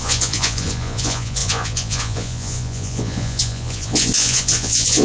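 Dogs playing on a hard wooden floor: their claws click and scrabble, with a brief whine near the end.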